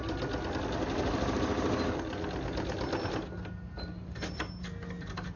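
Electric domestic sewing machine stitching at a fast, steady rate through layers of fabric for about four seconds, then stopping. A few light clicks follow about a second later.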